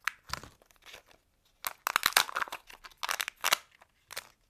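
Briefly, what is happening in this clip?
Kinder Joy plastic egg being handled and opened.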